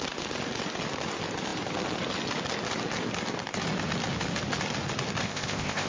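A barrage of firecrackers exploding at ground level, a dense unbroken rattle of rapid bangs like machine-gun fire. It grows louder and heavier about three and a half seconds in.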